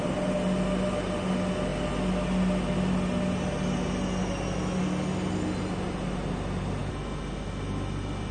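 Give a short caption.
Madrid Metro electric trains at an underground platform. Early on the motor whine rises in pitch as a train gathers speed.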